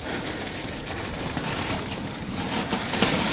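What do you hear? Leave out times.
Tent fabric rustling in a few slow swells, with scattered small crackles from a wood stove fire.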